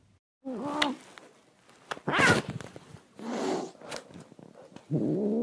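A string of short vocal cries with a harsh, hissing burst in the middle, then a woman's long open-mouthed cry held on one steady pitch for about a second near the end, in a cat's face.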